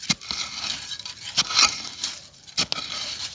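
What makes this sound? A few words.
dry grass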